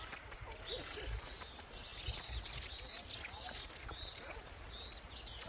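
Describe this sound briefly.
Red-necked tanager (saíra militar) singing: a continuous run of rapid, thin, high-pitched twittering notes.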